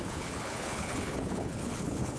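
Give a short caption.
Passenger hovercraft running its engines, lift fan and twin ducted propellers as it moves away across the concrete apron.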